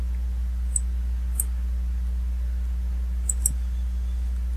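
A few faint computer mouse clicks, one about a second in, another shortly after, and a quick pair past the middle, over a steady low hum.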